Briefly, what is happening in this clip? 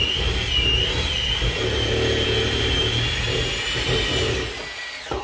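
Electric hand mixer beating softened cream cheese in a metal bowl.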